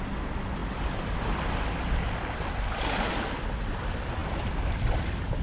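Gentle waves washing up a sandy beach and running back, over a steady low rumble. The hiss of the surf swells about halfway through.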